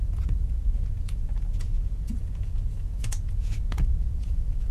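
Baseball trading cards being handled and laid down on a table: scattered, irregular light clicks and rustles, over a low steady hum.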